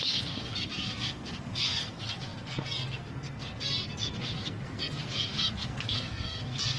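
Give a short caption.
A flock of zebra finches chattering non-stop in an aviary: a dense, busy mix of short high calls, with a steady low hum underneath.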